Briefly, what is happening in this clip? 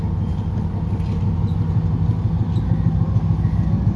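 Two diesel locomotives, M6 783 and M5B 768, double-heading a long passenger train: the train running into the station.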